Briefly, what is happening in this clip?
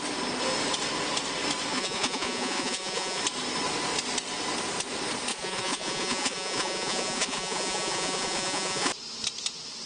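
Industrial robot's end effector working on an aircraft fuselage panel.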